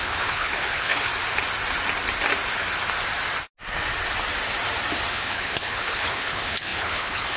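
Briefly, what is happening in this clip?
Diced eggplant frying in oil in a pan.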